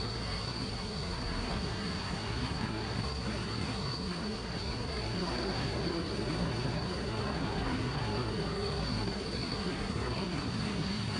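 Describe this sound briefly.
Homemade wind machine of several electric ducted fans running at full speed: a steady rush of air with a constant high whine.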